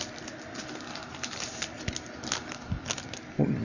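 Trading cards and pack wrapper being handled: scattered light crinkling and clicking of cardboard and foil, with a brief low vocal sound near the end.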